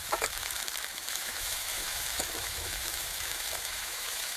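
Freshly ground ginger and red chilli paste sizzling and spattering as it fries in hot oil in a wok, a steady loud hiss, with a few sharp knocks of a metal spatula against the pan.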